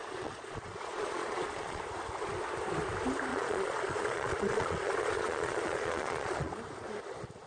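Wind buffeting the microphone over small waves washing onto a sandy riverbank. A louder hiss swells for several seconds and drops away sharply about six and a half seconds in.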